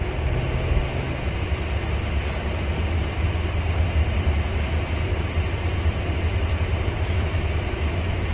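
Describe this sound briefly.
Steady low rumble of a car's engine and tyres heard from inside the cabin, driving slowly over snow-covered road.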